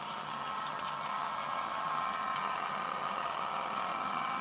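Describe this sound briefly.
Motor of a KATO N scale Rhaetian Railway ABe 8/12 "Allegra" model train whining as it runs on PWM power, the whine drifting slowly up and down in pitch as the speed changes.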